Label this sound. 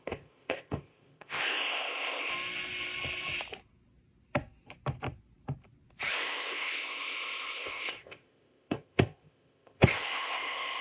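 electric screwdriver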